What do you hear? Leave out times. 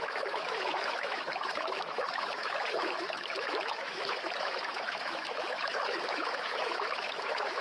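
Small stream cascading over rocks in a little waterfall: a steady splashing and trickling rush of water.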